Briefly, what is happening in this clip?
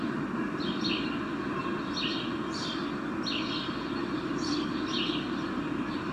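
Small birds chirping in short, irregularly repeated calls over a steady background hiss, like an outdoor park ambience.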